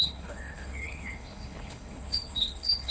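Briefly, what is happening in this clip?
Small birds chirping in short repeated phrases throughout.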